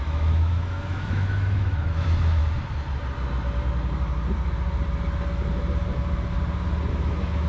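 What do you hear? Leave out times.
Class 142 Pacer diesel railbus running, drawing toward and passing close by.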